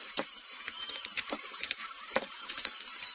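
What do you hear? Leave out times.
A brush scrubbing a metal hole punch on a metal work surface: irregular scratchy strokes with many light clicks and taps, over a faint steady hiss.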